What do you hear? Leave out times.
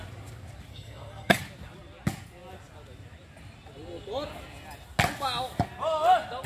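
Volleyball struck by hand during a rally on a sand court.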